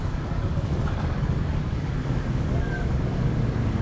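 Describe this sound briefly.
Motor scooter's engine running at low riding speed, with a steady rumble and wind on the microphone.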